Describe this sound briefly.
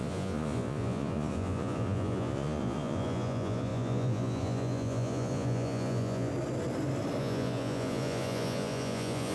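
Passenger train rolling past as it pulls out, with the trailing V 180 twin-engine diesel-hydraulic locomotive coming close, its engines running with a low hum and a high whine that rises steadily in pitch as the train gathers speed.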